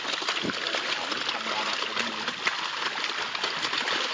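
Many small fish thrashing and splashing at the water's surface in a crowded feeding frenzy: a continuous crackle of small splashes and water patter.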